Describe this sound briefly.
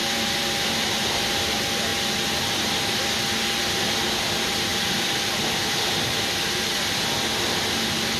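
Steady, loud machinery noise of a pipe rolling mill line in operation, a continuous hum with several held tones.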